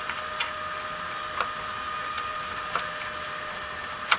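Hands working on car wiring: scattered small sharp clicks and ticks, about five in all with the loudest near the end, over a faint steady hum.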